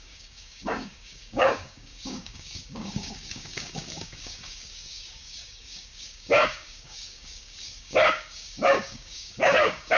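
Dogs barking in single sharp barks, a few seconds apart at first and then coming quicker near the end.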